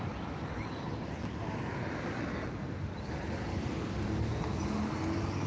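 Road traffic: a vehicle driving past, with engine and tyre noise, and a faint engine hum building in the second half.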